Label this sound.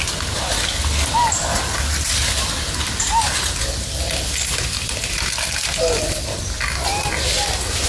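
snack packet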